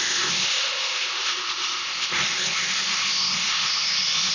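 Angle grinder with a cutting disc cutting out a metal strut in a van's side wall: a steady motor whine under a harsh grinding hiss. The pitch sags as the disc slows, then jumps back to full speed with a jolt just over two seconds in, and begins to drop again near the end.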